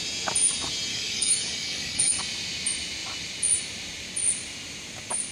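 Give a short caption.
Forest insects calling.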